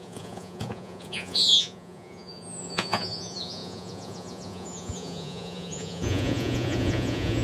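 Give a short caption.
Small birds chirping and tweeting now and then over a low steady hum.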